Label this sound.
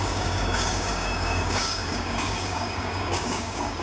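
diesel train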